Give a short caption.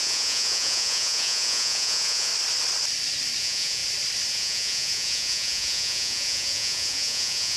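Running water from a stream or small waterfall: a steady rushing with a strong high hiss.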